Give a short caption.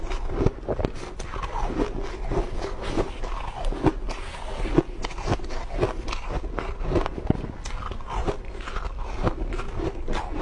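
Refrozen shaved ice being crunched and chewed: a dense, irregular run of sharp crackling crunches.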